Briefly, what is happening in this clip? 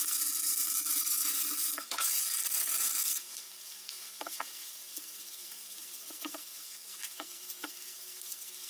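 Sanding of old, weathered, cracked wood.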